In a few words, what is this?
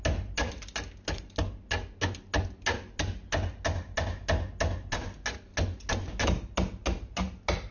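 chisel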